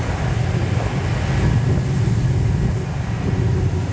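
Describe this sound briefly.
Fishing boat's engines running steadily at cruising speed with a loud, low drone, and water rushing and splashing along the hull.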